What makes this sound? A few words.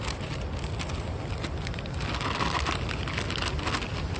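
plastic bag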